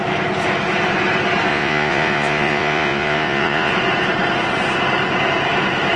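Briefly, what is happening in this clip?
Tractor-trailer's engine and road noise heard inside the cab: a steady drone with a held hum, slowly getting louder.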